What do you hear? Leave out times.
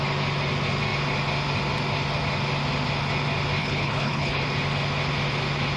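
Desktop automatic glue-dispensing robot running, its motor-driven axes moving the syringe head along the part: a steady mechanical whirring.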